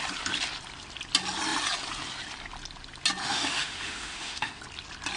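Chicken pieces in a thick tomato gravy sizzling in a steel pot while being stirred with a spoon, the sizzle swelling with each stroke and the spoon clinking sharply against the pot a few times. This is the bhuna stage, frying the masala down until the oil separates.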